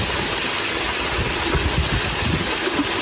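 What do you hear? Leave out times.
Loud, steady rush of a waterfall, with uneven low rumbling underneath.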